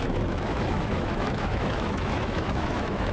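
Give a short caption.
Yamaha VMAX SHO 250 V6 four-stroke outboard running flat out on a bass boat at top speed, about 76 mph, largely covered by steady wind rush over the microphone and hull noise on the water.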